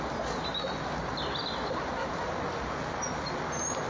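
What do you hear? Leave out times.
Mallard ducks fighting.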